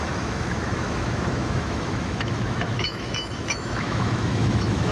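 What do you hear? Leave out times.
Riverbank ambience of wind and moving water over a steady low rumble.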